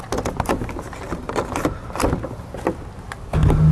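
Scattered light clicks and taps of hard plastic as a solar floodlight is handled and adjusted on its fence mount, the sharpest about two seconds in. A steady low hum starts near the end.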